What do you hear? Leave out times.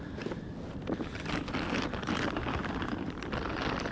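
Hands rummaging in a fabric bag and handling a clear plastic bag: irregular rustling and crinkling, over wind noise on the microphone.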